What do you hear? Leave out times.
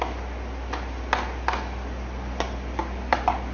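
A metal spoon and a ladle clink and tap against a plastic plate and a stainless steel pot as food is moved into the pot. There are scattered light clicks.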